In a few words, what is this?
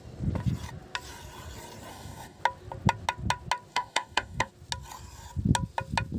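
spatula on pan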